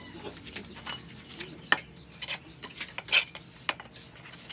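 Irregular sharp metallic clinks and taps, about half a dozen, the loudest about two seconds in: a rod knocking against the inside of a motorcycle exhaust muffler canister while fiberglass packing is stuffed into it.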